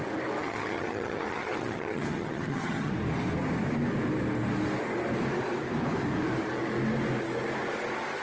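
Two monster trucks, Heavy Hitter and Bigfoot, racing with their engines revving hard, the pitch rising and falling throughout.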